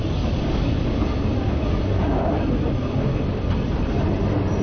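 Electric tram running on its rails, a steady loud rumble of wheels and car body. A thin high wheel squeal starts near the end.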